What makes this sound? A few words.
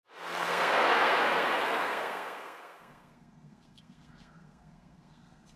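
whoosh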